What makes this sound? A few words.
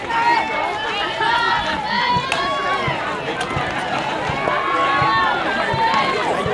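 softball bat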